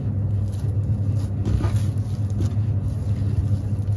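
Oiled hands handling soft bread dough on a wooden worktop, making faint soft pats and light ticks over a steady low hum.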